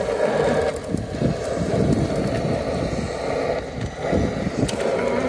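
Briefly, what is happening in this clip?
Axial SCX6 RC rock crawler's electric motor and gearbox whining as it crawls over a boulder, with scuffs and knocks of the tyres and chassis on the rock.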